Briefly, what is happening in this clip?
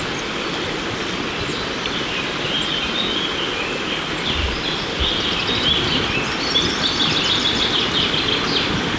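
Small birds chirping and singing in short scattered phrases over a steady outdoor background hiss, with a few faint knocks.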